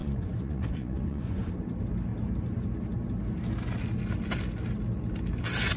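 A clear plastic garment bag crinkling as it is handled and lifted out of a cardboard box, with a short, louder rustle near the end, over a steady low room hum.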